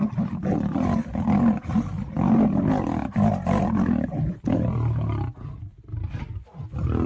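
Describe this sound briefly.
A lion and a tiger roaring as they fight.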